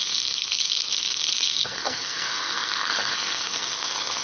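Steak and diced potatoes sizzling in a frying pan on a camp stove, the potatoes finishing in the steak juice. The crackling sizzle drops abruptly to a softer, steadier hiss about two seconds in.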